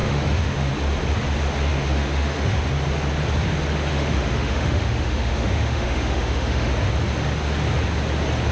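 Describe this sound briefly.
River rapids rushing over rocks: a loud, steady roar of whitewater with a heavy low rumble underneath.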